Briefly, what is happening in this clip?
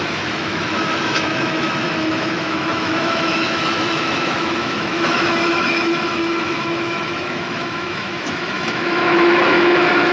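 Paris Métro train running along an elevated viaduct.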